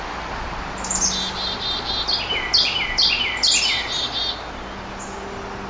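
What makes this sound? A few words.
bird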